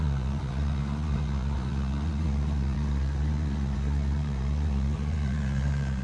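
Outboard motor of a jon boat running steadily under way, a loud, even, low drone that fades out at the very end.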